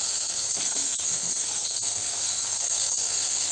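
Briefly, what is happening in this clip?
Chickpea-flour-battered eggplant slices frying in hot oil in a frying pan: a steady sizzle with a few faint pops.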